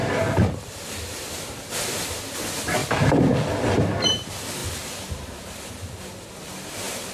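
Off-camera household knocks and handling noises of someone moving about, with the loudest sound, a creak or scrape, about three seconds in.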